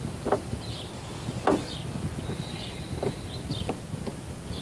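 Hand screwdriver turning a screw out of a plastic engine-bay housing: a few scattered small clicks and taps, with one sharper click about one and a half seconds in.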